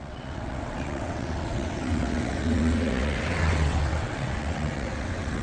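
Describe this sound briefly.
Street traffic: car engines running at low revs.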